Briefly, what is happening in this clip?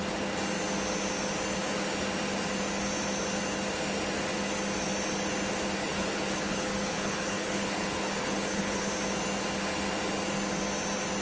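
CNC milling machine spindle running as its cutter mills a small pattern block clamped on the rotary table: a steady hum and whine over an even hiss.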